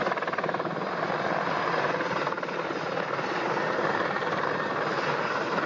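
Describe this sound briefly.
Mil Mi-26 heavy-lift helicopter flying low overhead, its eight-blade main rotor and twin turboshaft engines making a loud, steady noise.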